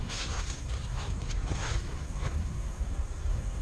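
Soft, faint footsteps of a hiker walking along a woodland trail, about half a dozen steps at an uneven pace, over a faint low rumble.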